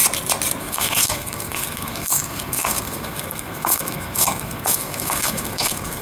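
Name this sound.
chopsticks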